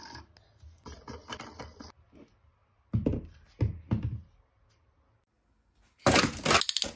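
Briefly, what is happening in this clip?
Unboxing sounds: cardboard boxes and plastic dumbbell parts knocking and thudding on a wooden floor.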